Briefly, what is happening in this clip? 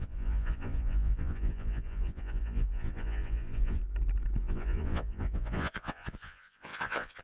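Heavy wind buffeting and trail rumble on a GoPro riding along on a mountain bike descent, loud and steady.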